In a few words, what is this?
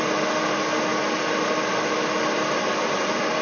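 fire engine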